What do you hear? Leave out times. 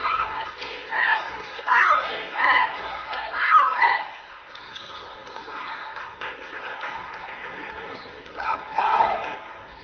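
A basketball being dribbled on a sports-hall floor.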